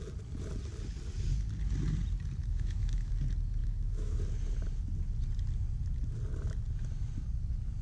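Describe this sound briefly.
Car driving, heard from inside the cabin: a steady low road and engine rumble.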